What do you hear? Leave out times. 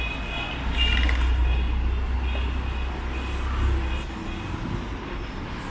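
Box truck driving past close by.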